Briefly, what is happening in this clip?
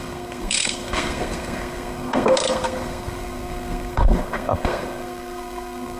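Ratchet wrench being worked in three quick strokes.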